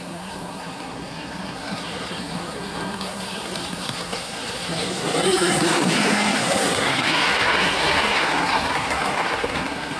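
OO gauge model tank locomotive running along the track with its coaches: a steady motor whir and wheel clatter that grows louder as the train passes close about five and a half seconds in, then fades near the end.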